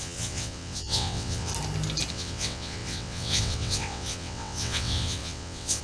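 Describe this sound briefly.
Puppy eating crumbled dry kibble from a stainless steel bowl: faint, irregular crunching and clicking as it chews.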